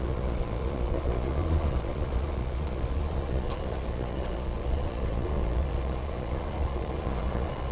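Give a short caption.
Passenger train running at speed, heard from inside the carriage: a steady low rumble of the wheels on the track, with a few faint clicks.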